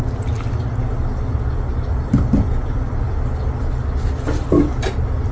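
Low steady background hum with a few soft knocks of dishes set on a table: two about two seconds in, and a louder one near the end.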